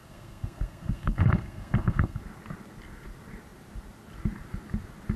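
Bicycle and camera mount rattling over bumps in the pavement: a loud cluster of knocks about one and a half seconds in, more half a second later, then scattered smaller knocks near the end.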